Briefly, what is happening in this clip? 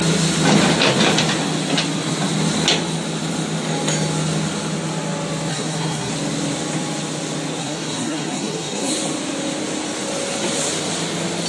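Komatsu PC400 excavator's diesel engine working under hydraulic load while it loads dirt into a dump truck.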